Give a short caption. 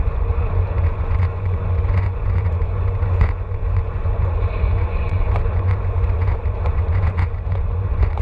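Wind rushing over the microphone of a handlebar-mounted action camera on a road bike riding at about 23 to 26 mph. It is a loud, steady low rumble with scattered faint clicks.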